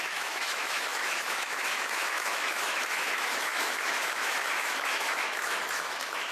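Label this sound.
applause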